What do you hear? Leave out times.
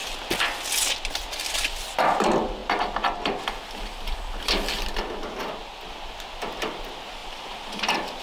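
Corrugated steel roof panel being cut and handled.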